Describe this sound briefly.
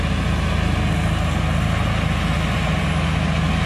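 Diesel engines of a Caterpillar 320D crawler excavator and a crawler bulldozer running steadily under work, a continuous low engine drone.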